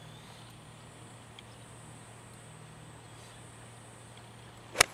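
Golf club striking a ball once, a single sharp crack near the end, over a faint steady background hum.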